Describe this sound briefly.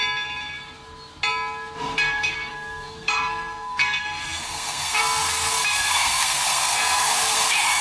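Steam locomotive bell ringing with steady repeated strokes.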